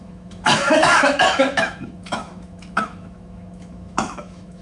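A man coughing and choking on a mouthful of instant ramen caught in his throat. A hard coughing fit comes about a second in, then three single coughs mixed with laughter.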